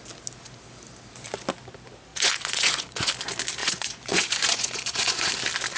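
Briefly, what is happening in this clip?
Packaging crinkling and rustling as a boxed figure is unwrapped, with some tearing.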